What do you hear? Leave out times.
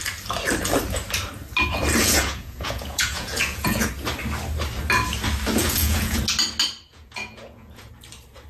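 Eating at a table: metal spoons and chopsticks clinking and scraping against ceramic bowls in scattered clicks, with slurping and chewing of bean sprout and egg soup.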